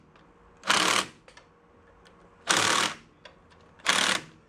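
Cordless driver run in three short bursts a second or two apart, running the cover screws down into a VW bus rear gear reduction box, with faint clicks between the bursts.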